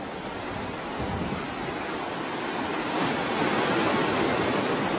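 Steady rush of ocean surf breaking on a rocky shore, with wind on the microphone, growing gradually louder.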